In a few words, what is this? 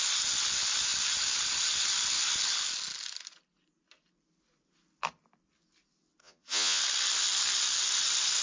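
power ratchet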